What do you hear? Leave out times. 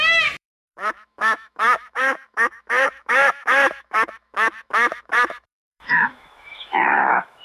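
Ducks quacking.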